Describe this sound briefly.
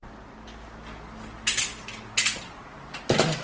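A cardboard box being cut and opened by hand. A box cutter slices through the packing tape and the cardboard flaps are pulled open, with scattered sharp knocks, scrapes and rustles of handling.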